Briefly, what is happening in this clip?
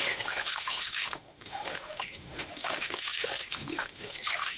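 Wet red sand-cement squeezed and crumbled by hand in a tub of muddy water: gritty squelching and crumbling, with water dripping and splashing. It comes in several bursts.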